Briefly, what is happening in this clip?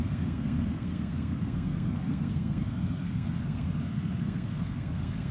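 Steady low rumble with a fainter even hiss above it: outdoor background noise.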